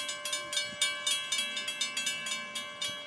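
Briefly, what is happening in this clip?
Railroad crossing signals activating.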